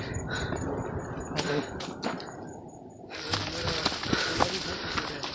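Footsteps and rustling while walking a dry, grassy dirt trail, briefly quieter about two and a half seconds in, then a louder rushing hiss for the second half.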